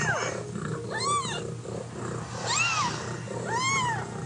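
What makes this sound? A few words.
kitten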